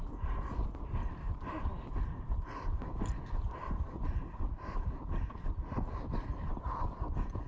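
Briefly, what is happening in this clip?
Running footsteps thudding on a dirt trail in a steady, even rhythm, with the runner's heavy breathing over them.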